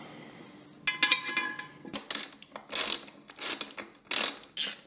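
Intake manifold being fitted onto a Volvo B5254T engine. There is a knock as it goes on and a brief ringing contact about a second in. Then comes a run of short, sharp clicking-scraping strokes about every half second as it is worked into place and fastened.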